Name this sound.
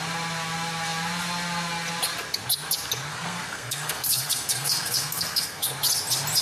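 monkey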